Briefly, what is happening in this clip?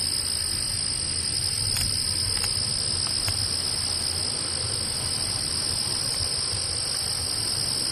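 Steady chorus of singing insects: continuous high-pitched shrilling at two pitches.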